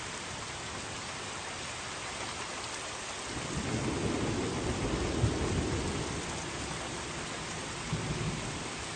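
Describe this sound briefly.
Steady rain falling through a thunderstorm, with low thunder rumbling.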